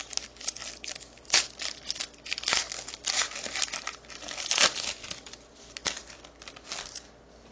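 Foil wrapper of a Panini Luminance football card pack being torn open: a run of crinkling, tearing rustles that dies away about six and a half seconds in.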